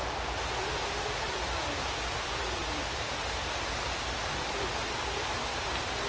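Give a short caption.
Steady outdoor ambience: an even, fairly quiet hiss of open-air background noise with faint wavering sounds behind it.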